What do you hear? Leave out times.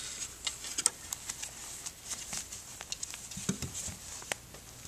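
A kitten playing with a feather toy on carpet: irregular light taps, scratches and rustles as it bats, pounces and scrabbles, with a few sharper knocks.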